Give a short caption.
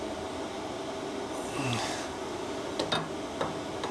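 A steady mechanical hum with a faint whine, like a running motor.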